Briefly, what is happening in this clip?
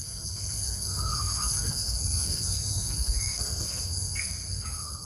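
A steady high insect chorus fades in after a moment of silence, with a low rumble of outdoor ambience and a couple of short chirps.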